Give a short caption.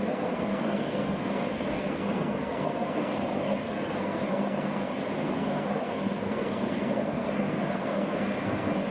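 Bell UH-1Y Venom helicopters' twin turboshaft engines running on the ground: a steady high turbine whine over an even engine and rotor roar, holding constant without spooling up or down.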